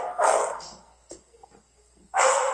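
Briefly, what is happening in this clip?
Kennelled shelter dogs barking in three bouts of rapid barks, with short pauses between them.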